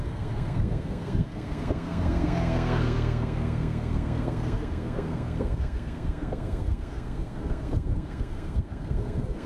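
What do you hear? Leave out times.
Loud wind buffeting an action camera's microphone on a moving bicycle, a steady low rumble.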